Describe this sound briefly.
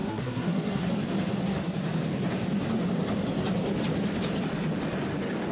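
Two steam trains running side by side.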